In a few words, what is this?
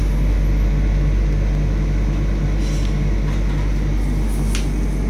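room hum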